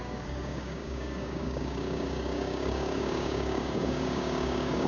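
Motorcycle engine running steadily while riding, a steady drone whose pitch and loudness climb a little from about two seconds in.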